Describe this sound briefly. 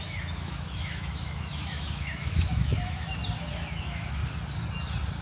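Several birds calling: many short, overlapping chirps that fall in pitch, repeating throughout, over a low steady rumble.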